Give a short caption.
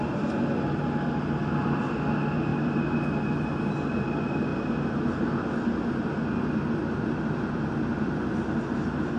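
Gwangju Metro Line 1 electric train, heard from inside the car: the motor whine falls in pitch as the train brakes into a station. A steady hum follows while it stands.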